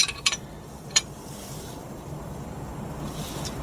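A few light metallic clicks of a bolt and nut being handled against a steel mounting bracket, all within the first second or so, over a faint low background hum.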